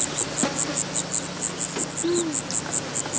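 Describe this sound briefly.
A high, fast-pulsing insect trill runs steadily throughout. Over it are other pitched sounds of unclear source.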